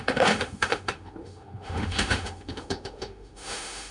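Handling noise from a plastic soy sauce bottle being gripped and set on a kitchen counter: a few light knocks and clicks, the loudest about half a second in, then a soft hiss near the end.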